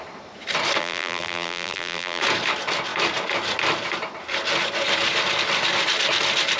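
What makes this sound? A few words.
popcorn pan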